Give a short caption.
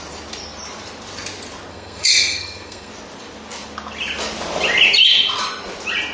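Cockatiels chirping.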